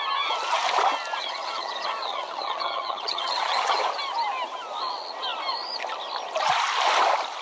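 A large flock of birds calling, a dense chatter of short rising and falling calls, over three swells of rushing noise, the loudest about six and a half seconds in.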